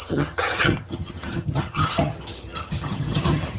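A rubber squeaky toy squeaking as a puppy bites it: one long high squeak, a loud thump just under half a second in, and a shorter squeak just after. Softer scuffling of paws and bedding follows.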